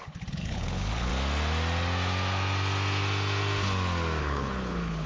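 Riding lawnmower's engine, its air box shot through, revving up and running fast as the mower drives off, then dropping in pitch about four seconds in. It sounds angry ("She's pissed").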